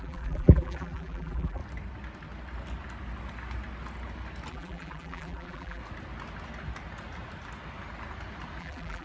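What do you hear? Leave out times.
HO scale model freight train of grain hopper cars rolling past: the wheels on the track make a steady rushing hiss scattered with small clicks.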